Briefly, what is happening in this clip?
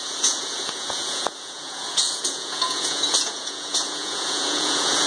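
Automatic drilling machine running through its cycle: a vibratory bowl feeder rattles small metal parts steadily, with sharp metallic clicks as parts feed and the rotary table indexes.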